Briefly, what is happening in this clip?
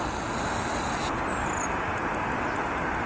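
Steady distant rumble of airport traffic.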